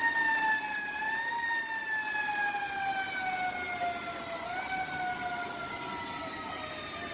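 Fire engine siren sounding a long, slow wail that sinks steadily in pitch, pushed back up briefly about one and a half seconds in and again about four and a half seconds in.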